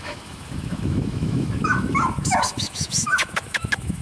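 A dog giving a few short whines and yips from about two seconds in, over a low rumbling noise, with a quick run of sharp clicks in the last second and a half.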